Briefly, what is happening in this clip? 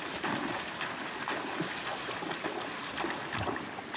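Water splashing in a river: several sharp splashes over the steady rush of the flowing current.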